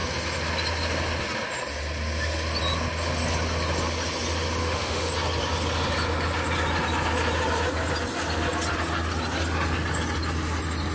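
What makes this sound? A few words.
earthmoving machinery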